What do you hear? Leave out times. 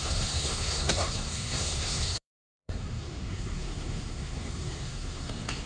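Raw spice masala sizzling as it fries in hot oil in a steel kadai, stirred with a steel ladle with a few light scrapes and ticks; it is being roasted until the oil separates.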